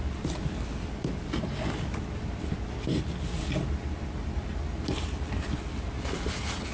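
A steady low hum with a few sharp clicks and light knocks from a plastic headlamp being handled and set down on a hard work table. The loudest knock comes about two and a half seconds in.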